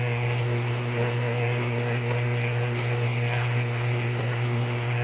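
Steady low electrical hum, with a few faint ticks and rustles as scissors cut into a plastic courier pouch.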